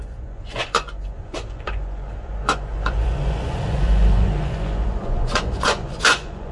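Metal clicks and knocks as a clutch pressure plate is worked into place over the clutch disc onto a dual-mass flywheel. There is a rustle of clothing brushing the microphone in the middle, and a few sharp metallic clacks near the end, the last the loudest.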